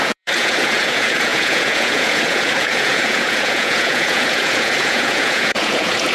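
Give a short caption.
Steady rush of flowing water, like a stream.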